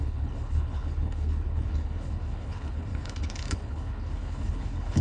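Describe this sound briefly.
Separate plastic clicks from a pickup's manual climate-control knob, sliders and dash buttons being turned and pressed.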